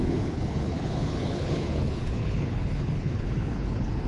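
Steady rushing noise of a swollen, flooded river, mixed with wind rumbling on the microphone.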